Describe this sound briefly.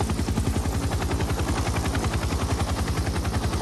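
Helicopter in flight, its rotor making a rapid, steady beat.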